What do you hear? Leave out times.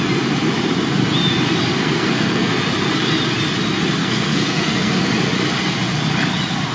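Steady low rumble of background noise, with a few faint short high chirps.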